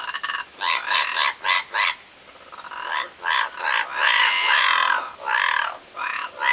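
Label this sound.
parrot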